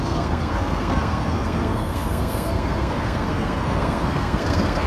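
Steady street traffic noise, a continuous low rumble of passing vehicles with no distinct events.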